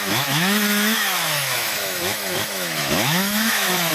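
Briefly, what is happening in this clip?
Stihl MS 361 two-stroke chainsaw cutting through pine logs and branches. It starts with one long cut, the engine pitch sagging under load.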